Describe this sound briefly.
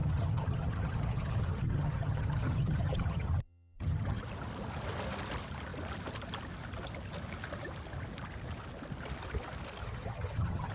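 Wet mud being dug and scooped by hand.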